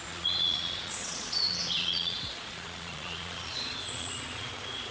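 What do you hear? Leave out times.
Small songbirds chirping.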